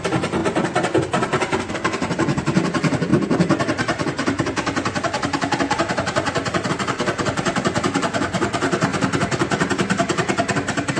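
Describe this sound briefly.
A handheld tool working along a key scratch in car paint: a few short separate bursts of noise.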